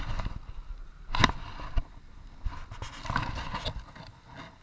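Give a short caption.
Irregular bursts of rustling, crackling handling noise.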